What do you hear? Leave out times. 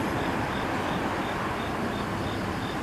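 Electric trains on the Kintetsu Osaka Line running on the double track, heard from a distance as steady rail noise.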